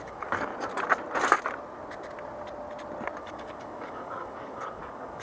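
Short scrapes and clicks from hands and a small oil can working at a road bike's front brake and fork, in a cluster about half a second in and again near the end.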